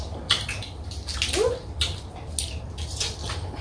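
Close-up seafood eating: crab and shrimp shells being picked and cracked by hand, and lips sucking and smacking on the meat, heard as a string of short wet clicks and crackles.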